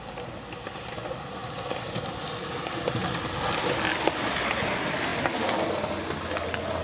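Rain falling, a steady rushing hiss that swells for a few seconds in the middle and eases off near the end, with scattered sharp taps of drops.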